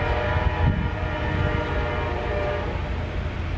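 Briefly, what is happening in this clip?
Amtrak Superliner bilevel passenger cars passing close at speed, their wheels rumbling and clattering on the rail.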